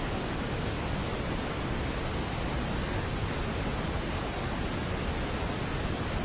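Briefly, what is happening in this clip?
Waterfall: a steady, unbroken rush of water plunging into a pool and churning over rapids, deep and even throughout.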